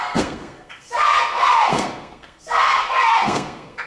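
A group of children shouting a chant in unison while stomping and clapping in a step routine. Loud chanted phrases come about every one and a half seconds, with sharp stomps or claps between them.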